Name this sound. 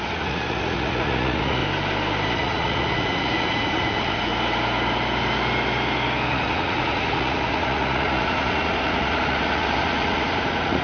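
wood chipper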